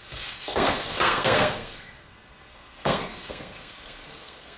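Scuffling thumps of a person moving on hands and knees across a wooden stage floor: a quick cluster of thumps and rustles, then one sharp knock about three seconds in.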